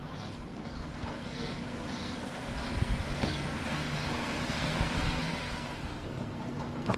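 Steady rain falling onto a flooded sidewalk and puddles, with gusts of wind buffeting the microphone. A faint low steady hum runs underneath.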